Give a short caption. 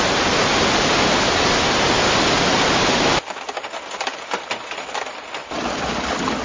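Fast brown floodwater rushing past in a torrent, a loud steady wash of churning water.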